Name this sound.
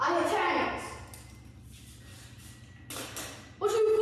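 bat hit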